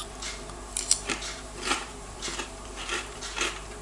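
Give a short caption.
Someone chewing a crispy breaded fish burger: soft, irregular crunches and mouth clicks, over a faint steady low hum.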